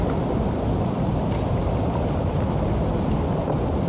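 Steady rushing outdoor noise of wind and choppy water. There is a faint click about one and a half seconds in and a small knock near the end.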